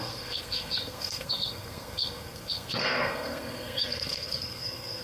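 Small birds chirping in short repeated notes, and about two and a half seconds in one loud clank with a brief ring as the steel barrel smoker is handled.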